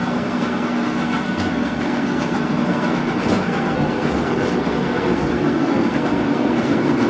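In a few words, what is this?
machine hum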